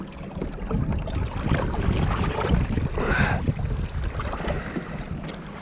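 Wind buffeting the microphone in an open fishing boat, with scattered knocks and rattles as a caught fish is worked out of a landing net by hand.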